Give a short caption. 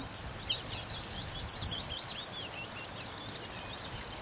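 Songbirds singing outdoors in a busy mix of varied chirps, whistles and fast trills.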